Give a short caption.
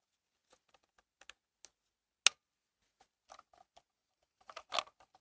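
Light plastic clicks, taps and rattles from handling a Honda Civic fuel pump and filter module being reassembled.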